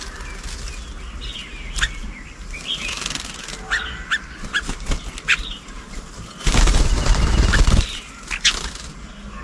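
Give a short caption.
Small birds at a feeding table.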